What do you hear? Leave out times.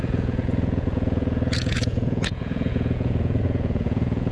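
Enduro motorcycle engine running under throttle.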